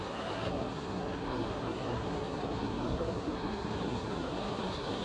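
Ocean surf breaking and washing up a sandy beach, a steady rushing wash of waves.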